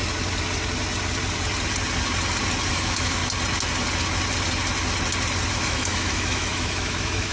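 A 2008 Range Rover Sport's 4.4-litre V8 idling steadily, its engine-driven cooling fan and accessory belt spinning. A few brief sharp clicks sound over the running.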